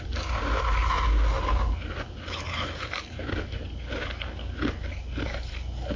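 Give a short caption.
Dry, flaky freezer frost crunching as it is bitten and chewed, close to the microphone.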